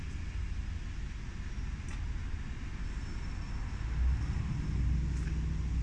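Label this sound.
vehicle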